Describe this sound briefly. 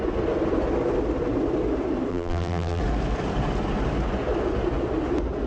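Automatic car wash heard from inside the car's cabin: rotating brushes scrubbing over the windshield and body while water sprays onto the glass, a loud, steady wash of noise with a low rumble.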